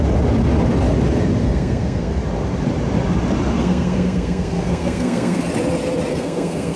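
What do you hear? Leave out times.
Class 37 diesel locomotive, with its English Electric V12 engine running, passes hauling a 4-VEP electric unit.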